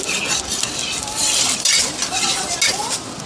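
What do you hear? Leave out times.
Noodles sizzling loudly on a hot steel flat-top griddle as a metal spatula presses them flat, with steam hissing.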